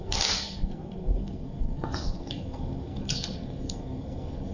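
Hands cracking and pulling apart the shell of a boiled giant mantis shrimp: several crackling cracks and tears, the loudest about half a second in.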